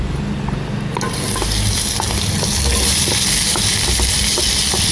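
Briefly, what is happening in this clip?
Chopped onion and red chili sizzling in hot oil in a grill pan.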